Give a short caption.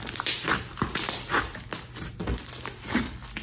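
Thick clay-mixed slime being stretched, folded and pressed by hand, giving off wet crackling clicks and small air-bubble pops.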